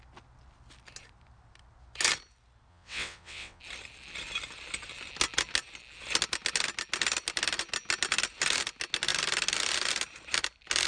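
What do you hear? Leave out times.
Ryobi impact tool turning a 30-inch double-disc mobile home ground anchor into a gravel driveway through an adapter.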